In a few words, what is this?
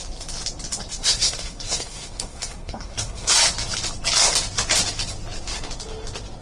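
foil wrapper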